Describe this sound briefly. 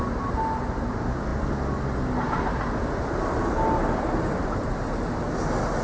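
Steady city street traffic noise, an even rumble of passing vehicles.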